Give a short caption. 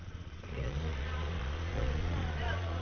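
Chatter of several voices, with a motor vehicle's engine running close by.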